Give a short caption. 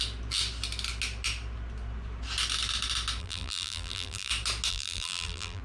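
Freshly developed 35 mm film being pulled and unwound off a plastic developing-tank reel by hand: quick scratchy, clicking strokes in two runs.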